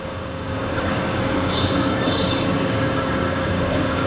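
A car's cabin ventilation fan blowing steadily, growing a little louder about a second in, with a faint steady hum.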